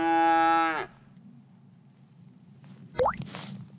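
A cow mooing: one long call that ends about a second in. A little after three seconds comes a brief, rising squeak.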